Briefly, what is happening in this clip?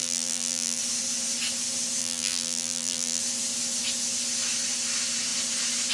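A plasma cutter hums steadily.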